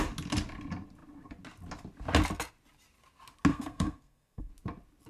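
Clear plastic cutting plates of a hand-cranked die-cutting machine clacking and knocking as they come off the machine and are lifted apart. A loud clack right at the start, then several more knocks spread over the following seconds.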